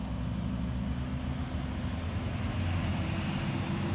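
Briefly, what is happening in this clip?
Sumitomo asphalt paver's diesel engine running steadily with a constant hum.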